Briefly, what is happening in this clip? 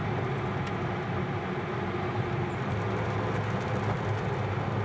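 Steady road noise inside a moving car's cabin: engine and tyres on a rain-wet road, with a low, even rumble and hiss.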